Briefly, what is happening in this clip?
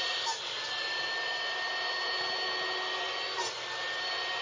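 Electric 10-inch chop saw running with a high motor whine as its blade cuts through wood, with a knock at each cut.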